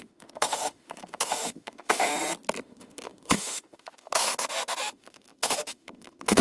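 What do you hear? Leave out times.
Craftsman cordless driver running in repeated short bursts, backing stainless-steel screws out of plastic seat base plates.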